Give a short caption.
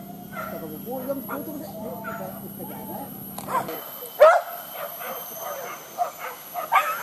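Several boar-hunting dogs barking, many calls overlapping one another.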